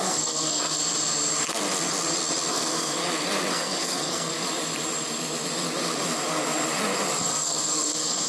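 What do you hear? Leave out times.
Home-built quadcopter's four electric motors and propellers buzzing steadily as it takes off and hovers, with a steady high whine above the buzz.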